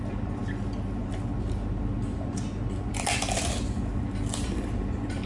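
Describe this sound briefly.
Close-up eating sounds: wet mouth clicks and chewing.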